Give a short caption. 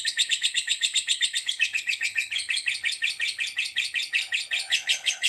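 Lovebird giving a long ngekek.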